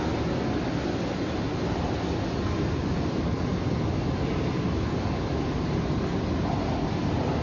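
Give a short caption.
Steady, loud rumble of running plant machinery, with no clear rhythm or tone.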